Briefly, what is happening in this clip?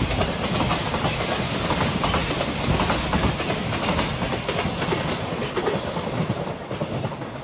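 Container flat wagons of a freight train rolling past at close range, wheels clattering rhythmically over the rail joints with thin, high-pitched wheel squeal on and off.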